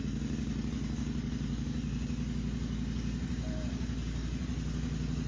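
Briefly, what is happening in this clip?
Can-Am ATV engine breathing through an aftermarket GSE Performance exhaust, running at a steady speed with an Attitude Industries fuel controller installed.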